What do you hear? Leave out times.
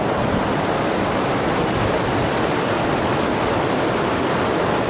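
Canyon stream rushing over rocks and small cascades, a steady, even water noise.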